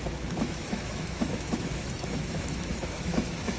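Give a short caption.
Steady low rumble of storm wind buffeting the microphone, mixed with the running of a train on the railway below.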